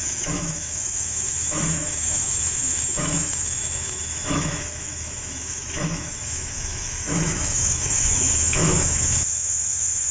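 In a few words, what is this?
steam locomotive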